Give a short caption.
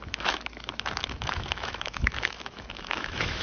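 Clear plastic packaging bag crinkling and rustling in gloved hands as a new drop link is unwrapped, a dense run of irregular crackles.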